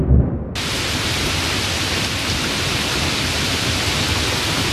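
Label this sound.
falling water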